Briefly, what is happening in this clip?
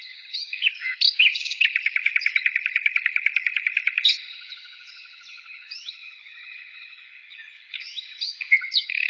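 Songbirds singing.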